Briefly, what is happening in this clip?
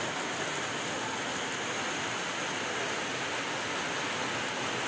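Heavy rain pouring onto flooded ground and pavement.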